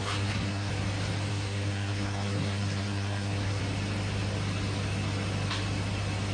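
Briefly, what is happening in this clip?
Steady low machine hum with a few faint ticks scattered through.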